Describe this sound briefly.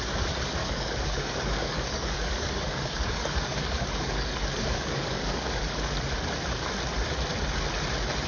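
Steady rushing of a muddy, rain-swollen river, with the splashing of a hooked carp being fought and netted at the bank mixed in.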